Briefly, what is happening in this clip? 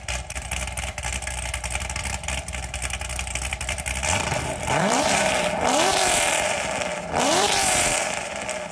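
C6 Corvette Z06's 7.0-litre LS7 V8 idling steadily from the exhaust.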